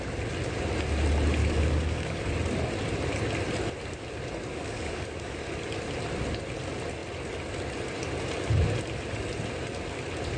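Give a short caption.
Steady heavy rain.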